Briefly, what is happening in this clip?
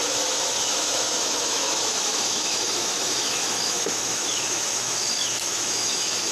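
Steady high-pitched chorus of insects, even and unbroken.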